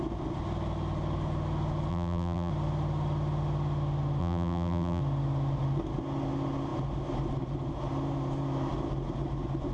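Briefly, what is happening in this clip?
Exhaust of a 1995 Ford F-150's 302 V8, fitted with an exhaust cutout, running as the truck drives along.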